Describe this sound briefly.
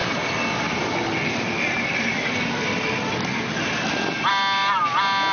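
Many motorcycle engines running in a dense crowd of bikes.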